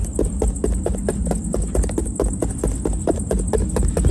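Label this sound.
kitchen utensil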